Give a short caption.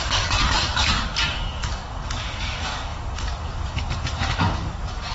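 Paintball markers firing.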